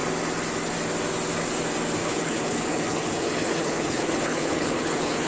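Compressor motor running steadily: a continuous hum with a hiss over it.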